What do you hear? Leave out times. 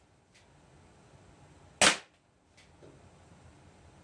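Crosman SR357 CO2 air revolver firing pellets.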